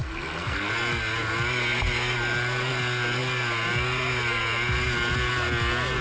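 Sport quad (ATV) engine running under the rider, its pitch wavering as the throttle is worked, getting louder about half a second in.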